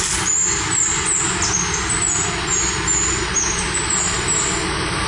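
A small bird calling: a run of thin, high notes, about three a second, for some four seconds. Behind it is a brief rustle near the start.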